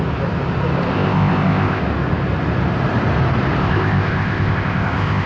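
Steady background rumble of motor traffic with a low hum, unchanging throughout.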